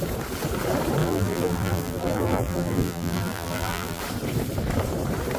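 Wind rushing over the microphone of a skier on the move, with the skis hissing and scraping over wet, heavy snow in a few swelling strokes.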